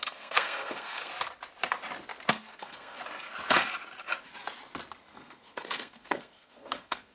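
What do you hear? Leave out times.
Cardboard packaging being opened and a plastic tray slid out and handled: irregular rustling, scraping and sharp clicks of card, paper and plastic.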